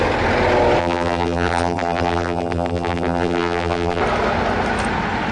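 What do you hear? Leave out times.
A mountain bike rolling and rattling over a rough, washboard dirt road, with a steady low rumble and a truck engine running.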